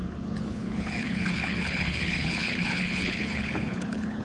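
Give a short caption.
Small fishing boat's motor humming steadily.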